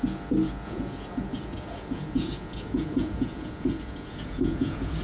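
Marker pen writing on a whiteboard, a series of short, separate strokes.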